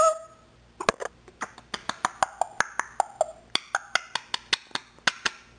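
African grey parrot giving a short call, then a long, regular run of sharp clicks, about four or five a second.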